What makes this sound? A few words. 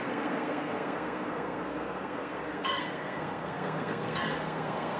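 level crossing bell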